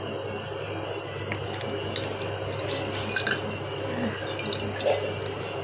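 Water trickling and dripping from the corner of a plastic fish bag into a glass jar as the bag is emptied, with a few sharper drips about two, three and five seconds in.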